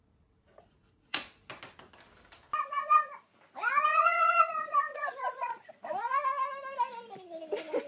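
Calico domestic cat yowling: a short call, then two long drawn-out yowls that rise and fall in pitch, trailing off into lower, broken sounds. A few sharp clicks come just before the calls, about one and a half seconds in.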